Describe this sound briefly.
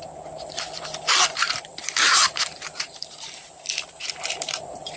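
Small plastic containers handled up close: a hinged clamshell case clicked open.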